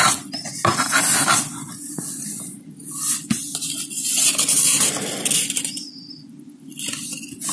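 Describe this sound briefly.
Handling noises from a knife in a leather sheath and its paper tag being moved about in a cardboard box: scattered rustles, rubs and small knocks over a faint steady low hum.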